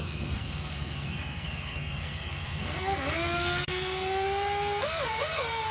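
Wind on the microphone, then from about three seconds in a whine from a drilling rig's motor, its pitch creeping up, wavering twice and then holding steady.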